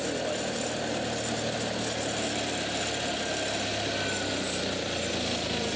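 Simplicity Sunstar garden tractor's 20 hp Kohler Magnum engine running steadily at part throttle as the tractor drives forward.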